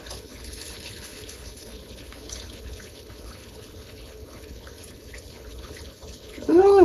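Hot frying oil in a skillet giving a faint steady sizzle, with a few light clicks of forks against the pan as fried pies are lifted out. About seven seconds in, a short rising-and-falling voice exclamation is the loudest sound.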